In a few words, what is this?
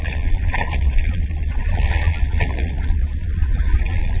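wind and water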